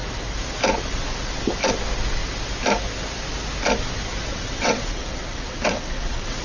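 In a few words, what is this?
clock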